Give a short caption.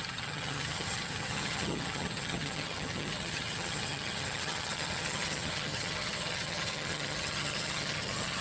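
M4 High Speed Tractor's Waukesha six-cylinder gasoline engine running steadily under load as the tracked tractor drives across sand, a continuous low drone.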